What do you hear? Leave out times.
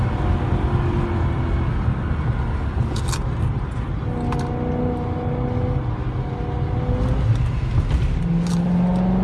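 2011 BMW E92 M3's 4.0-litre V8, with primary cats deleted, heard from inside the cabin. Its pitch climbs in two long pulls under acceleration, with steadier stretches and drops between, over a steady low rumble of road noise.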